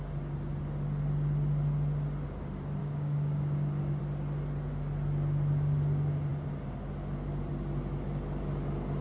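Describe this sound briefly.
Thermo King SLXi300 trailer refrigeration unit running, heard from inside the empty insulated trailer box.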